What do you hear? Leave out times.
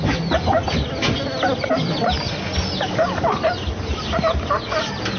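Chickens clucking.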